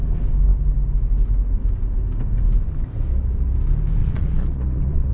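Car driving slowly, heard from inside the cabin: a steady low rumble of engine and tyres, with a few faint knocks from the rough road.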